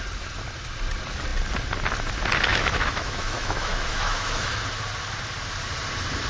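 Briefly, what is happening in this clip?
Motorcycle engine running steadily under an even hiss of wind and road noise, with a few short knocks.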